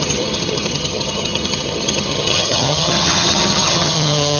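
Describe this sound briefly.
MS 660-pattern two-stroke chainsaw at full throttle, cutting through a hard-skinned palm log.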